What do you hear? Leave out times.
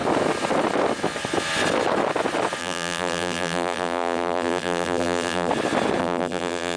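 Speedboat engine accelerating.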